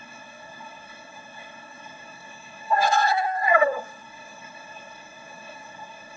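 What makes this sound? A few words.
animal call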